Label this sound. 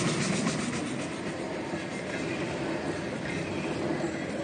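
steam train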